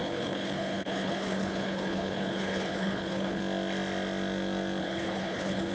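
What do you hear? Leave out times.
Air compressor running steadily with a hum and a high whine, feeding a suction-feed spray gun whose air hisses as it sprays finish onto wood.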